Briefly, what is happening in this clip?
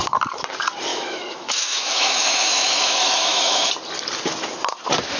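Two short hissing sprays from an aerosol can of Easy Start starting fluid.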